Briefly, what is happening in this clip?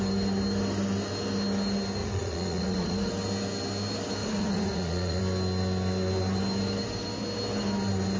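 Eureka PowerSpeed upright vacuum cleaner running on carpet with a steady motor hum.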